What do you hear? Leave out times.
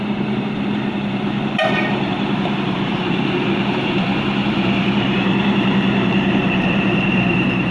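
Heavily loaded dump trucks driving past on a gravel road.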